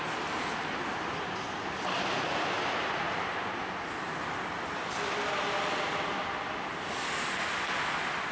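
Indoor ice rink ambience during a hockey drill: a steady hiss of skating and rink noise with a few sharp clacks of sticks and puck near the end.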